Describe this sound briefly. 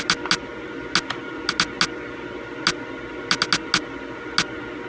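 Repeated sharp clicks of a Samsung monitor's front-panel buttons, pressed in quick runs of two or three, stepping the Hue setting up and down in the on-screen menu. A steady low hum runs underneath.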